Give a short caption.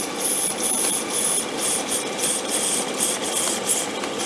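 Small metal lathe running with a steady motor whine while its turning tool cuts a piston blank.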